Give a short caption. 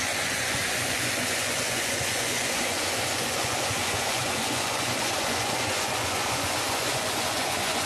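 Shallow mountain stream flowing over rock slabs: a steady, even rush of water whose tone shifts slowly.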